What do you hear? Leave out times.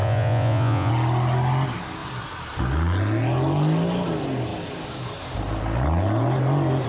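Toyota Land Cruiser 4WD engines revving up and easing off several times, the engine note rising and falling, as they push through deep mud and water. Muddy water splashes and sloshes around the tyres.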